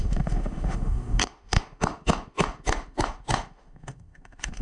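SIG Sauer P320 pistol firing a fast string of about eight or nine shots, about four a second, beginning about one and a half seconds in after a steady rumble. A pause of about a second and a half follows before the shooting starts again at the very end.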